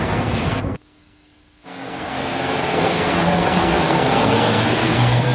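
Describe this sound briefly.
Cars driving past on a wet road.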